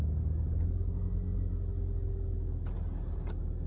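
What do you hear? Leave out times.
1989 Nissan U12 Pintara driving, heard from inside the cabin: a steady low engine, exhaust and road rumble.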